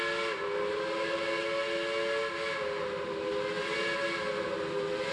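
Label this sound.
steam whistle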